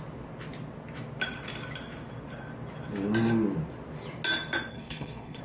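Metal spoon clinking against a ceramic bowl a few times with a short ringing tone, the loudest a double clink a little past the middle.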